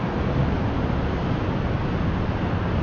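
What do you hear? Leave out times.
City street traffic noise.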